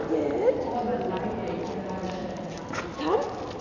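Beagles yelping and barking in excited play, with short rising calls about half a second in and again near the end, and a few sharp clicks between.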